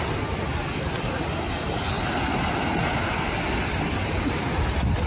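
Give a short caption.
Small waves washing onto a sandy beach.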